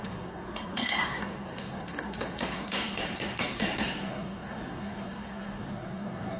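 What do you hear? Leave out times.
Metal ice-cream spatulas clinking and tapping against the stainless steel cold plate of a rolled-ice-cream machine.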